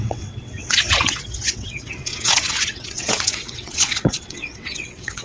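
Irregular small splashes of a hooked rohu thrashing at the water's surface as it is played in on the line.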